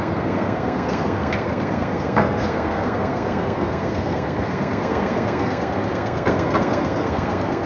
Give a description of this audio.
Pedestrian / cycle tunnel under the Schelde in Antwerp. Bicycles, footsteps and the rumble from the escalators at either end. Sony MS mic + DAT recorder